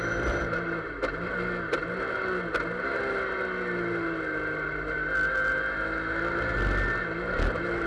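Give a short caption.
In-car sound of a Porsche 911 GT3 race car's flat-six engine running hard at high revs.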